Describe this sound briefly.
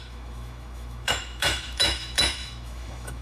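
Brass hammer striking the cast-iron exhaust manifold of a 2.2L turbo engine to knock it free of its studs.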